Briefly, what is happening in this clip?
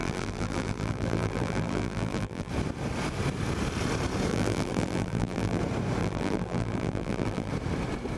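KTM Duke motorcycle engine running while riding.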